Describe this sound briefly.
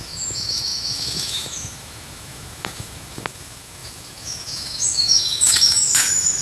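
A songbird singing faintly: quick runs of high twittering notes in three bouts.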